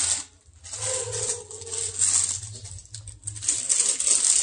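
Clear plastic bags and cellophane packaging crinkling and rustling in irregular bursts as they are handled.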